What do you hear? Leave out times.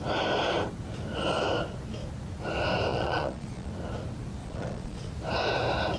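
A woman's faint breathing close to the microphone.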